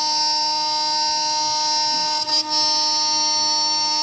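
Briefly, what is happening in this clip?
CNC router spindle milling aluminium plate with an end mill: a loud, steady, high-pitched whine with a few fixed tones.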